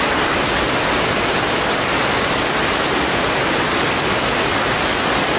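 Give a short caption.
Fast, high river rushing through whitewater rapids and over a low fall: a steady, unbroken rush of water.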